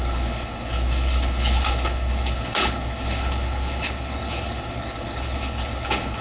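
Plastic clicks and light knocks from the removed paper cassette of a Canon MAXIFY MB2020 inkjet printer being handled and turned over, with one sharp click about two and a half seconds in, over a low hum.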